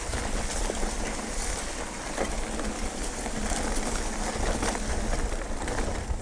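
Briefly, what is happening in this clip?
Mountain bike rolling down a rough dirt trail: wind rumbling on the microphone and tyre noise, with frequent small rattles and knocks from the bike over bumps.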